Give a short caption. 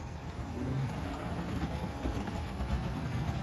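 Tinplate electric model trains running on three-rail track: a Lionel Standard Gauge 400E steam locomotive and a Lionel postwar O gauge 2245 Texas Special diesel set, a steady rumble of motors and wheels on the rails.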